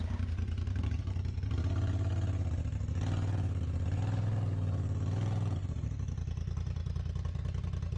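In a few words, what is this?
UTV engine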